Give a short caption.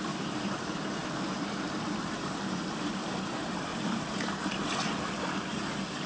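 Water swirling steadily down a whirlpool drain hole, a constant rushing with a low steady hum beneath it, broken by a few short clicks.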